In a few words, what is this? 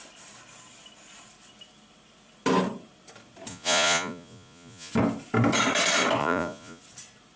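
dishes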